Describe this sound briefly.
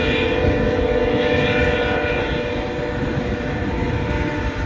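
Freight train of autorack cars rolling past: a low rumble of steel wheels on rail.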